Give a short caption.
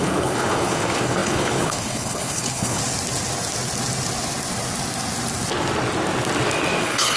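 Onion burgers and buttered buns sizzling on a hot steel flat-top griddle.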